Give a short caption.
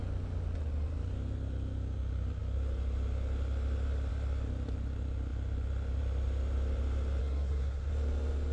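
Triumph Street Scrambler's 900 cc parallel-twin engine running through a Zard aftermarket exhaust while riding at fairly steady revs, with a deep, even exhaust note.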